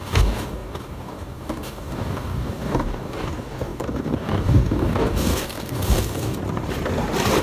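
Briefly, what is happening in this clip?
Plastic bags and food packaging rustling and crinkling as someone rummages through them.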